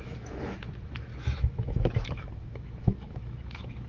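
Eating sounds: a barbecue rib being bitten into and chewed, heard as irregular short wet clicks and smacks.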